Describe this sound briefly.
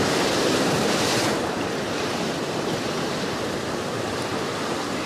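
Ocean waves breaking against a rock shelf.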